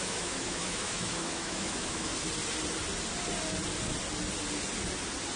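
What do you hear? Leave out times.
Mumbai suburban electric train moving through floodwater that covers the tracks, the water churning and rushing along the coach sides in a loud, steady noise.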